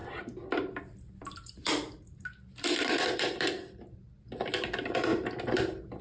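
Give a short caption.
Plastic water bottle held under the water of a toilet bowl and filling, with irregular gurgling and splashing as water rushes in and air bubbles out.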